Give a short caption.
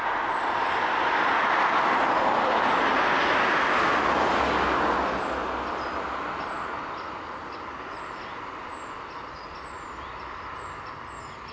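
A vehicle passes.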